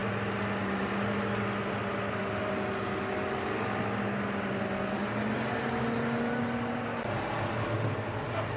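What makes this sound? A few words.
tractor engine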